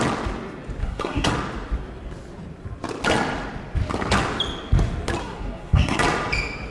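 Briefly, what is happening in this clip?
Squash rally.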